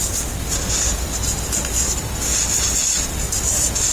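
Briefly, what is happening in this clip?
Hands squeezing and crumbling packed baking soda, giving an irregular run of soft crunches and fine crackles.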